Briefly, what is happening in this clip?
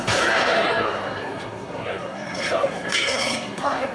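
Indistinct voices talking in a large hall, with a few sharp metallic clinks of iron barbell plates and collars being handled on the platform.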